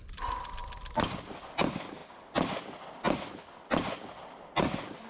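Handgun fired six times in steady succession, roughly two-thirds of a second apart, beginning about half a second in, each shot followed by a short echo.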